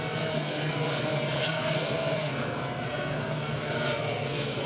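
Several two-stroke racing kart engines, the Yamaha KT100s of the Junior National Light class, buzzing around the circuit together, their pitches rising and falling slightly as the karts accelerate and brake.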